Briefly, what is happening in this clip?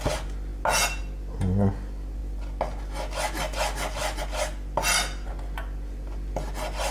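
Broad-bladed kitchen knife slicing shiitake mushrooms on a wooden cutting board: runs of quick, light cutting strokes, with a few sharper knocks of the blade on the board.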